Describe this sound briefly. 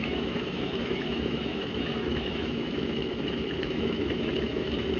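Water at a steady rolling boil in a Hamilton Beach glass cordless electric kettle: constant bubbling with a faint steady high tone over it. The kettle keeps boiling and won't shut off, a failure of its automatic shut-off.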